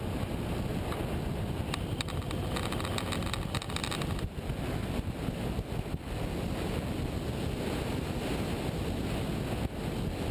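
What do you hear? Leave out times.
Steady wind rush buffeting the microphone of a camera on a moving motorcycle, with the motorcycle's engine and road noise underneath.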